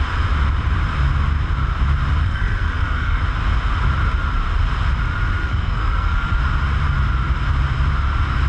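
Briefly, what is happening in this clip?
Loud, steady wind rush buffeting a skydiver's camera microphone during the descent, heavy in the low rumble, with a faint wavering whistle above it.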